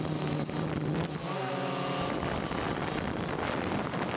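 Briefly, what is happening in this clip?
Multirotor drone's motors and propellers humming steadily, heard from the drone's own camera, with a buzzy pitched drone over rushing air.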